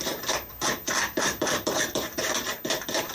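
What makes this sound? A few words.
wood abrading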